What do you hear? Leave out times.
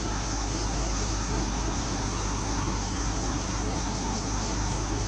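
Tractor-driven Deepak Uchana multicrop thresher running steadily under load as crop stalks are fed into its hopper, together with the tractor engine powering it: a loud, even mechanical noise with a constant hum that does not change.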